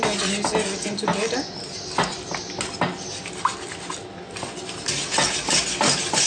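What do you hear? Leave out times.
Wire balloon whisk clinking and scraping against a stainless steel bowl as flour is beaten into milk for a béchamel.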